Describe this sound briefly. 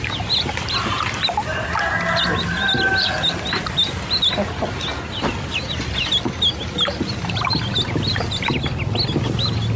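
A brood of domestic ducklings peeping: many short, high cheeps in quick, overlapping succession, with small clicks and splashes from dabbling in shallow water.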